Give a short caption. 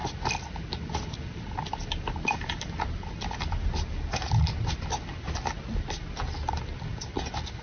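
Rock pigeon pecking seeds out of a glass jar: faint, quick, irregular clicks and crunches as its beak picks among the grain.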